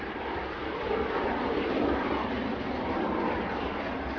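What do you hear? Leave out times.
A4 Pacific steam locomotive 60009 working a passenger train, heard from afar as a steady rushing exhaust and running noise.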